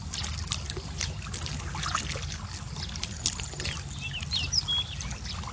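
Water dripping and trickling into a river from hands cleaning a skinned rodent carcass over it, with many small wet clicks and splashes.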